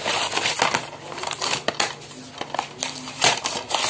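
Plastic DVD cases and discs being handled on a bed: an irregular plastic rustle with several sharp clicks and taps.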